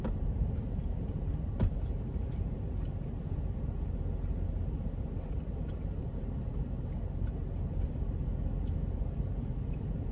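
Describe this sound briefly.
Steady low rumble inside a parked car's cabin, with the engine and air conditioning running. A few sharp clicks stand out.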